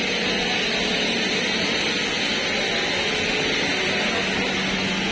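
Steady street ambience: an even hiss with a low background murmur and no distinct events.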